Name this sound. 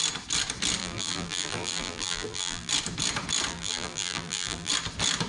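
ratchet wrench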